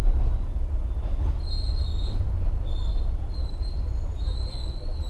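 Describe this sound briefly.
Serayu passenger train running on the rails: a steady low rumble.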